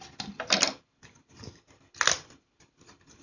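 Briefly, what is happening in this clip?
Pieces of a 3D puzzle being pressed out of their printed punch-out sheet by hand.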